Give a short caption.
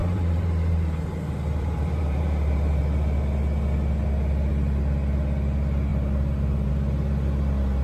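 Van's RV-8 piston engine and propeller running steadily, heard from inside the cockpit.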